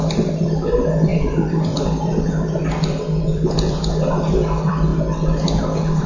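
Computer mouse clicking a handful of times, single clicks and a couple of quick double-clicks, over a steady low electrical hum.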